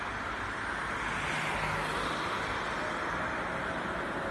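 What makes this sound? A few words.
tram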